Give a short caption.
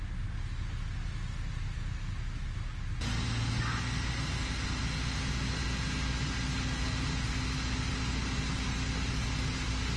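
Fire truck diesel engines running steadily, with a constant hiss of noise over them.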